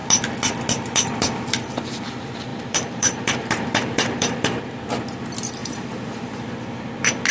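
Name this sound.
flintknapping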